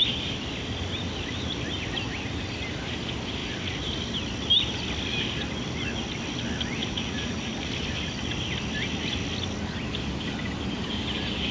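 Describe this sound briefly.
Outdoor bird chorus: many small birds chirping and calling over one another without a break, with a few louder sharp calls.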